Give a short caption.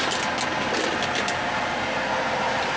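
Steady machine hum with a faint even tone, broken by a few light knocks and rustles of things being handled while a small part is searched for.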